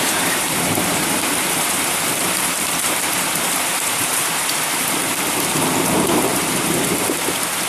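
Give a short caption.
Steady rain falling on wet tarmac during a thunderstorm, with distant thunder rumbling in slow swells several times.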